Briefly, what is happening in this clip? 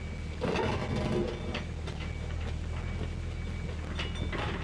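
Mini excavator's diesel engine running steadily as the machine tracks forward, pushing loose dirt with its front blade. Its tracks and undercarriage rattle and clank.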